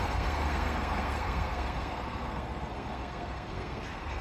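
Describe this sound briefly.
A city bus passes close by.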